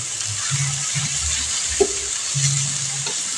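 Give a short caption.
Sawi (mustard greens) and tempe sizzling in a pan as they are stirred: a steady frying hiss with scattered clicks from the stirring.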